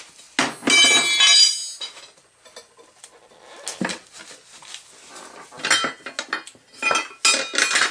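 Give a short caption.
Steel-on-steel clanking, scraping and ringing from a manual tire changer's mount bar and tool head levering a small mower tire's bead over its steel rim.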